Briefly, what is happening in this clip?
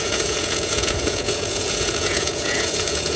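Stick-welding arc from a CTC-200T inverter welder burning a 4 mm electrode: a steady sizzling crackle. The arc runs smoothly without the rod sticking or the arc breaking, which the welder takes as a sign of good arc force compensation.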